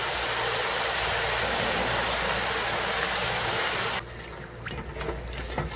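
Tofu snack dough pieces deep-frying in hot oil: a dense, steady sizzle. About three and a half seconds in it drops suddenly to a quieter sizzle with scattered small pops and clicks as a wire strainer lifts the fried pieces.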